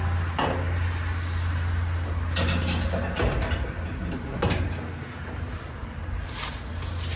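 Sheet-metal access panel and screws of a Goodman heat pump being handled and taken off: a few sharp knocks and clicks in the first five seconds, over a steady low hum.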